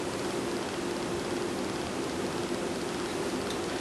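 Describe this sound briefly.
Steady background hiss with a faint low hum and no distinct sounds: room tone.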